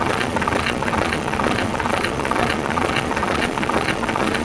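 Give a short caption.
Printing press running.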